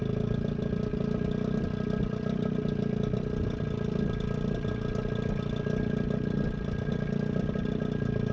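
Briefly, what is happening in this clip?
1979 Johnson two-stroke outboard motor running steadily out of the water, on a garden-hose flush, after sitting unused for seven years.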